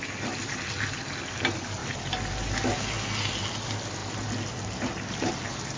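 Chicken pieces in thick curry gravy simmering in a pot while a spatula stirs them, with a soft wet sizzle and a few light clicks of the spatula against the pot.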